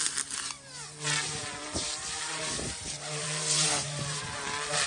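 Electric 3D RC helicopter with two brushless direct-drive motors (main and tail rotor) flying close by: a steady pitched drone from the rotors that shifts in pitch now and then as it manoeuvres, with a few sharp swishes.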